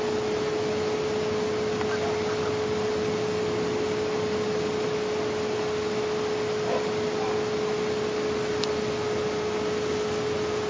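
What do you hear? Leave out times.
A steady pure tone at one unchanging pitch, just below 500 Hz, over a faint hiss.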